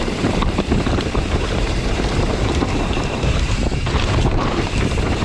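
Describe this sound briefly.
Wind rushing over the action camera's microphone as a mountain bike descends a rocky trail, with a steady low rumble and a constant run of small knocks and rattles from the bike and tyres over loose stones.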